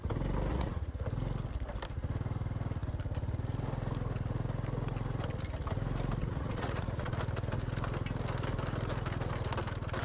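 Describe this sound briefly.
Small Honda step-through motorbike engine running steadily while ridden, with wind and rough-ground rattle on the microphone as it crosses rice-field stubble.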